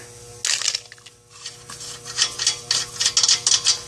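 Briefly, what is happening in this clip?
Runs of quick metallic clicking as a hand ratchet wrench undoes the lug bolts on a Smart car's front wheel.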